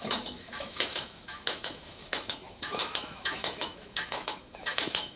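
Homemade percussion instruments made from household items such as bottles and cans being struck and shaken. They make a loose, steady rhythm of sharp clinking, clattering hits, about three a second.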